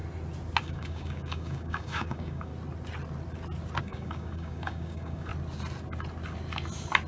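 A child's hand squishing and stirring a wet guar gum slime mixture in a bowl: scattered faint wet clicks and squelches, a few sharper ones, over a low steady hum.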